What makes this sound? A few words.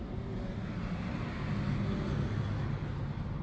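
road traffic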